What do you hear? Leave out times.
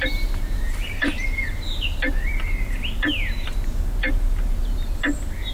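Birds chirping.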